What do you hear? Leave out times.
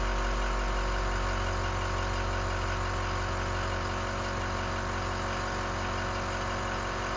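Smittybilt 2781 12-volt air compressor running steadily while inflating a truck tire, over a truck engine idling.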